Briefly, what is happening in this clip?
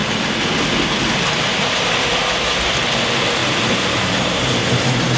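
HO scale model trains running on the layout: a steady rushing rumble of metal wheels rolling on track.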